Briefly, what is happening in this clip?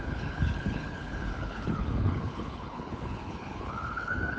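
Emergency vehicle siren wailing over city traffic rumble.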